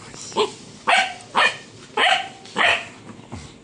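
Basset hound barking: five short, loud barks about half a second apart, then a weaker one.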